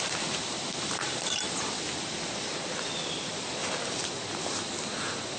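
Footsteps crackling on dry leaf litter and twigs on a woodland floor, with one sharp snap a little over half a second in and a few lighter crackles just after.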